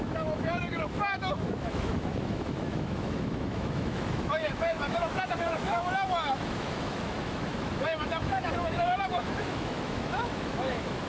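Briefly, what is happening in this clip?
The Petrohué River's whitewater rapids rushing loudly and steadily, with wind buffeting the microphone. People shout and whoop over the roar in four bursts.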